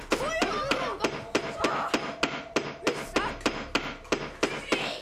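Rapid, even banging, about four knocks a second, with higher pitched sounds rising and falling between the knocks.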